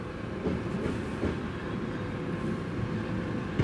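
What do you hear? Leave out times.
Single section of a 2TE116 diesel locomotive running, its V16 diesel engine working as the locomotive moves over the track, with wheel clicks and clanks from the rails.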